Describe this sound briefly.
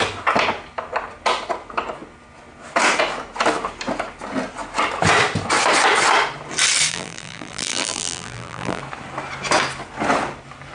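Irregular plastic clicks, knocks and scrapes from handling a Hoover Elite 700 upright vacuum: the pile-height lever knob is snapped on and the machine is moved about on a concrete floor.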